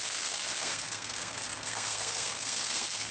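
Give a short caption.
Aluminium foil crinkling and crackling steadily as hands fold and crimp it around a dish.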